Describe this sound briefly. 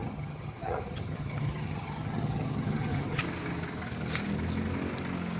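A motor vehicle passing along the street.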